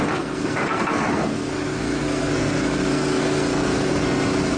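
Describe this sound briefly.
Excavator engine running steadily while its steel bucket pushes a large footer rock down into the cobble stream bed.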